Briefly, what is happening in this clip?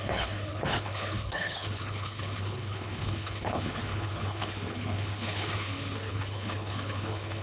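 Chopped onions frying in hot oil in a stainless steel pot, a steady sizzle broken by sharp clicks of a spoon against the pot.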